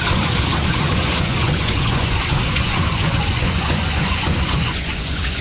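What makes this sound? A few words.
waterfall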